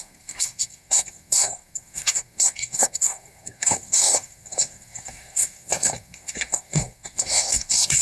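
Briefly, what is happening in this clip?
Kittens pawing and nosing through paper coin flips and small clear plastic coin stands.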